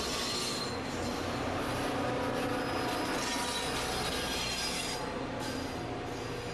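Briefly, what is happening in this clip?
Freight train of loaded autorack cars rolling past, with steel wheels squealing on the rail over a steady rumble.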